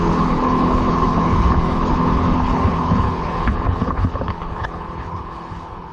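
Motorboat running at speed, a steady engine drone mixed with rushing wind and water, heard from aboard. It fades out over the last couple of seconds.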